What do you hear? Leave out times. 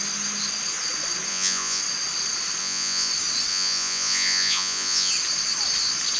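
Steady chorus of insects shrilling in two high, unbroken tones, with scattered brief bird chirps over it.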